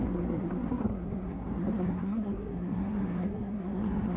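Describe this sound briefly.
Tow boat's motor running steadily at towing speed, a constant drone, with the wake water rushing behind the boat.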